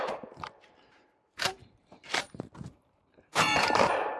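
Dickinson Commando 12-gauge pump-action shotgun firing: a shot's ringing tail fades at the start, two short clacks of the pump action follow, then two loud shots close together near the end.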